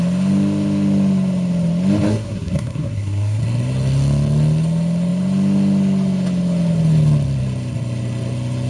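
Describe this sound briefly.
Lamborghini Murciélago's 6.2-litre V12 idling through its twin exhaust and revved gently a few times, each rev a smooth rise and fall in engine speed.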